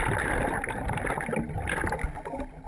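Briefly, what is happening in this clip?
Scuba diver breathing through a regulator underwater.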